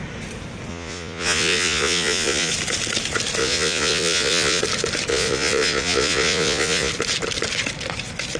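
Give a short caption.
Puffed rice and spices for jhalmuri shaken hard in a hand-covered plastic mug.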